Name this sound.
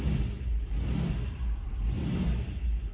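car engine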